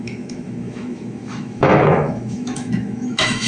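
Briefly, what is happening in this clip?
Bowls knocking and clinking as chopped ingredients are tipped from small bowls into a mixing bowl.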